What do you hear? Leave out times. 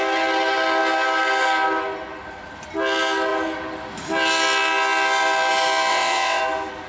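Union Pacific diesel locomotive's air horn blowing a series of about eight blasts, mostly long with a few short ones, as the grain train approaches the grade crossings. Between blasts there is a low rumble from the train, growing as it nears and the hopper cars pass.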